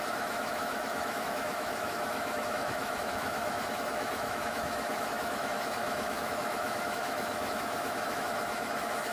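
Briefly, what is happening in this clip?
CNC lathe turning a round metal mould blank under coolant spray.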